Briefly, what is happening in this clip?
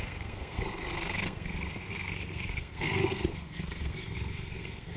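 Bengal cat purring faintly and steadily as it is stroked.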